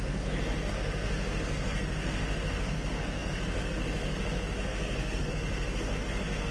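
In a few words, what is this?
machinery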